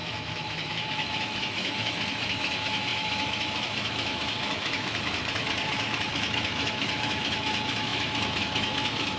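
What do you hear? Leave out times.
Machinery of a pillow-snack extrusion line running: a continuous mechanical din with two steady high whines.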